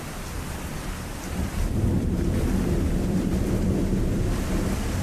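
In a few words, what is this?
thunderstorm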